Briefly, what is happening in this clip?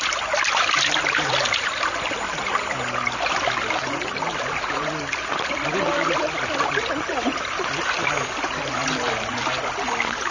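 Shallow stream water running and trickling over rocks, steady throughout.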